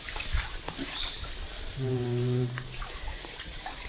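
Night insects, crickets, chirring steadily in two high, continuous tones. About two seconds in comes a brief low hum at one steady pitch, lasting under a second.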